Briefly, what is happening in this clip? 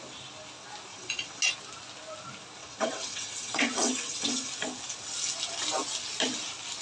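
Wooden spoon stirring chopped hog plums cooking in mustard oil in a frying pan, with scattered scrapes and knocks against the pan over a faint sizzle.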